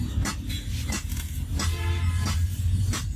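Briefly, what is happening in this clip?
Sharp metallic clinks and taps, about nine of them at uneven intervals, over a low steady hum.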